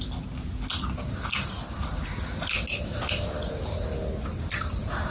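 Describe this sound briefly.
A person chewing a mouthful of bamboo-shoot vegetable dish, with a metal spoon clicking against the glass bowl several times.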